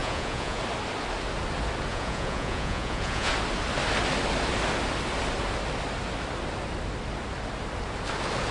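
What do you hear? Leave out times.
Sea surf washing onto a beach.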